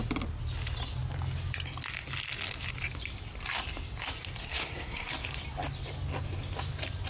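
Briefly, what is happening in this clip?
Eating and mixing sounds: a metal spoon clinks and scrapes through a saucy duck-egg salad, with lettuce leaves crunching and scattered chewing. A steady low hum runs underneath.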